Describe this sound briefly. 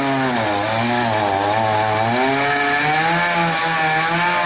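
Gasoline chainsaw cutting a log lengthwise, its engine pitch rising and falling over and over as the chain digs into the wood and eases off.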